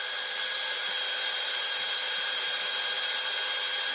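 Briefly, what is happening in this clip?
Vacuum cleaner running steadily with a whine, its nozzle drawn down the dust-clogged fins of a portable air conditioner's coil.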